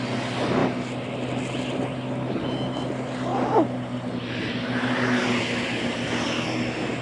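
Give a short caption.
Motorbike engine running steadily at cruising speed as a low, even hum, under rushing wind and road noise. Several brief swells of louder rushing noise come and go.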